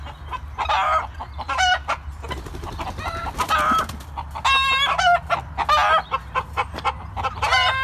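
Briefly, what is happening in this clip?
A flock of free-range chickens clucking and calling as they gather to fly up to roost.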